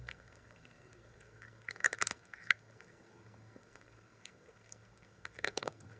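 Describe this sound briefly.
A cat eating from a ceramic bowl, chewing its food in short spells of crisp clicking crunches with pauses in between.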